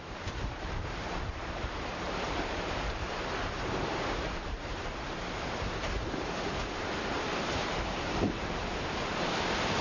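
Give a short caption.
Surf and choppy ocean water with wind buffeting the microphone.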